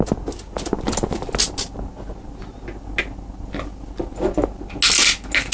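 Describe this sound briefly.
Dog chewing a fur-covered rabbit ear treat: a run of short crunches and clicks as it bites.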